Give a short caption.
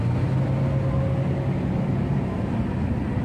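Urban traffic: a steady low engine hum.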